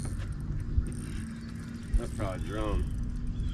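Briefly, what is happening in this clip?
Spinning reel being cranked and its line worked while a hooked fish is fought, giving an irregular run of ticks and clicks over a low steady hum.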